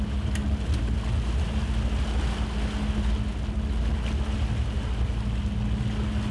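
Sportfishing boat's engine running with a steady drone, a constant hum over a low rumble, mixed with rushing wake water and wind on the microphone.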